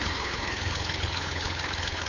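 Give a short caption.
New Holland 480 tractor's three-cylinder diesel engine running at a low, steady throb, fading gradually as the tractor moves away.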